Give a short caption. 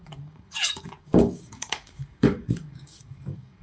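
Small glass milk jar handled and knocked in the hands: a few sharp knocks.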